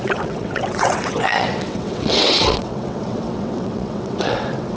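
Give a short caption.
Water splashing and sloshing in the shallows as a large mirror carp is released from a wet sling and swims off.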